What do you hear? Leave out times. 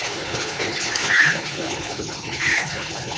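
A few short bird calls.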